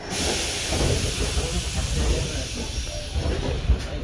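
Electric train starting to pull away from a station: a loud steady hiss starts suddenly a moment in and cuts off abruptly near the end, over the low rumble of the train getting under way.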